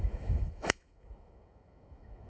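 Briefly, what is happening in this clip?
Golf tee shot.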